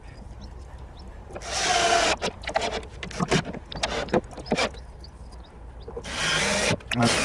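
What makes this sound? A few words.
cordless drill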